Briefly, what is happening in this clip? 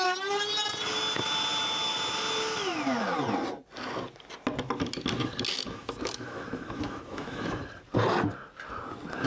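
Table-mounted router running with a steady high whine.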